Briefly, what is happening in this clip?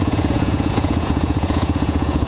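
Engines of several quads and three-wheeled ATCs idling steadily together while the machines stand lined up.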